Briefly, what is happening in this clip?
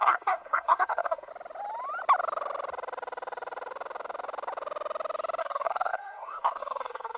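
Two Leach's storm petrels calling close up in a nest burrow.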